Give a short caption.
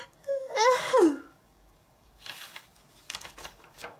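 A woman voicing the flea's little mock cough, 'a-heh! a-heh!', in a high-pitched, falling voice.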